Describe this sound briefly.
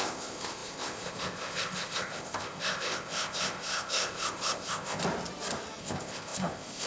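Hand saw cutting through a wooden board in quick, even strokes.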